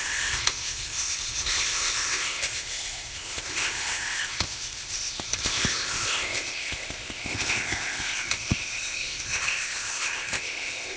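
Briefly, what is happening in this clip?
N-gauge model bus powered by a small model-railway motor unit, running laps around a tiny loop of metal track. It makes a steady high-pitched whirring hiss from the motor and the wheels on the rails, with occasional sharp clicks.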